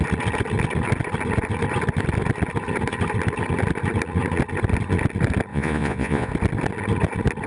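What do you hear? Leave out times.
Wind buffeting the microphone of a camera riding on a flying fox (zipline) trolley at speed: a loud, steady, gusty rumble.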